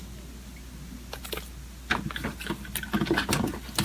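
Rummaging through products and packaging by hand: a run of small clicks, taps and rustles as items are moved about, starting about two seconds in.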